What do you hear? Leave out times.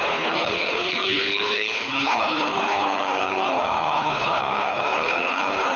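Engine-driven branch shredder running under load, its engine note dipping and recovering again and again as branches are fed in and chewed through.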